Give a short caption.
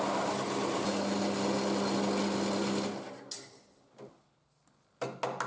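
Bench drill press running with an adjustable circle cutter boring a round hole through layered plywood: a steady motor hum with a wide cutting noise.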